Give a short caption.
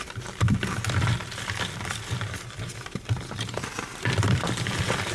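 Reformed gym chalk being squeezed and crushed by hand into loose powder: dry, gritty crunching and crackling that comes in irregular bursts.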